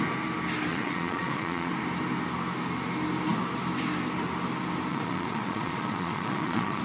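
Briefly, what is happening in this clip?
Steady diesel drone of a 53-meter concrete boom pump truck working, with a ready-mix mixer truck feeding its hopper. A few faint clicks and knocks are scattered through it.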